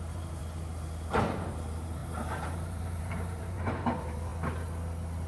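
A heavy diesel engine running steadily with a low hum. A sharp clank comes about one and a half seconds in, followed by a few fainter knocks.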